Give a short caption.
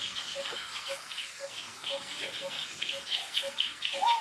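Outdoor chorus of birds and insects: a fast, steady high trill of pulses and a low note repeated at an even pace throughout, with a few short calls now and then.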